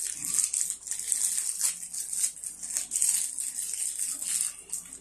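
A small plastic hardware bag crinkling and rustling as it is handled, with irregular light clicks from the plastic pieces inside.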